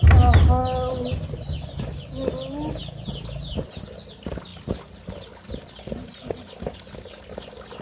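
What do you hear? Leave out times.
Chickens clucking.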